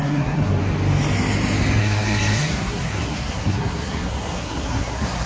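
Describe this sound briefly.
Road traffic noise.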